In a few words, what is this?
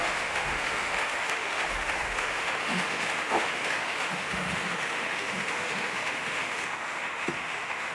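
applause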